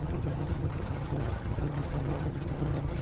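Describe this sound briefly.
Semi truck driving in the rain, heard from inside the cab: a steady, loud low drone of engine and tyres on wet road, with the hiss of rain and spray.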